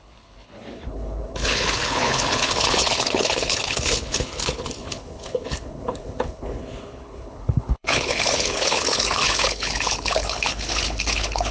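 Boiled rice and its cooking water poured from a pot into a plastic colander, the water splashing and draining through into a basin below, starting about half a second in. After a short break about seven and a half seconds in, more water streams and splashes down into the basin.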